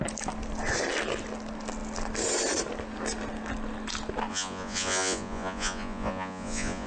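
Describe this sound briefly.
Close-miked eating sounds: wet chewing, smacking and biting into soft braised meat.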